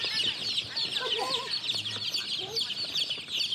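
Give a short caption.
A crowd of day-old country chicks (siruvidai) packed in plastic crates, peeping all together in a dense, high, unbroken chorus. A few lower, rising calls stand out over it.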